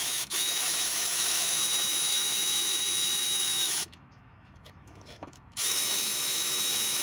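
Cordless electric ratchet running, tightening the U-joint strap bolts on a driveshaft: a steady whir with a thin high whine for about four seconds, a pause of about two seconds, then a second run.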